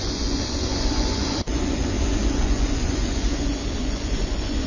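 Steady low roar with a hiss over it, the constant machinery and air background on a container ship's deck, with no wrench clicks standing out. It drops out for an instant twice, right at the start and after about a second and a half.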